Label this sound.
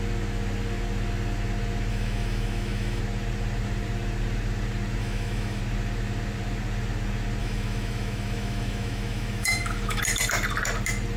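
paintbrush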